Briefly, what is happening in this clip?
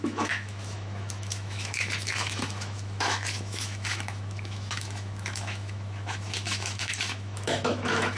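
Plastic packaging of an Epson 604 ink cartridge crinkling and tearing as it is unwrapped by hand, in irregular bursts of crackles. A steady low hum runs underneath.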